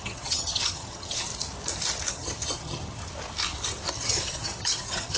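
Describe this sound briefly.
A person chewing and biting food with the mouth, many irregular wet smacks and sharp clicks.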